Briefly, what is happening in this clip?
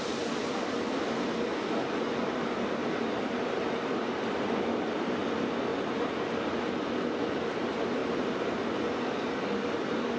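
MI09 RER line A train running through a tunnel.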